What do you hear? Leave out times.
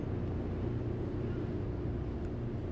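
Steady road traffic noise from passing cars and vans, a low, even rumble with no single event standing out.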